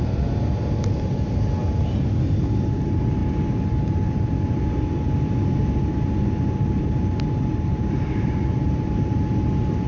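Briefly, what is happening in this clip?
Jet airliner cabin noise heard from a window seat in flight: a steady low rush of engines and airflow, with a thin constant whine above it.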